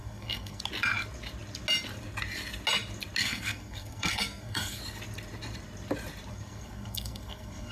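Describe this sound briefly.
Metal forks and spoons clinking and scraping against plates and bowls during eating: irregular sharp clinks scattered throughout, over a low steady hum.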